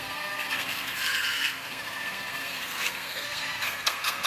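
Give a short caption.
Small rotary nail grinder (a nail Dremel) whirring, its pitch sagging and recovering again and again as it is pressed to the dog's nails, with stretches of rapid grinding chatter.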